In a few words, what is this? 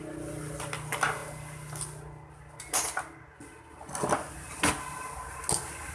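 handling noise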